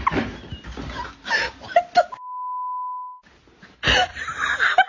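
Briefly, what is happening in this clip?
Commotion as a harnessed cat thrashes and scrambles about on the floor, with excited voices and knocks.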